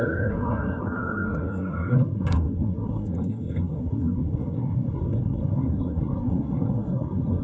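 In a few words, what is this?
siren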